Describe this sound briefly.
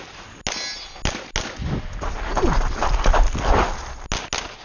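Pistol fired in a competition stage: about nine shots, mostly in quick pairs.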